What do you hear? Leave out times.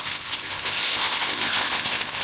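Thin clear plastic bag crinkling and rustling steadily as hands work it open around a puzzle.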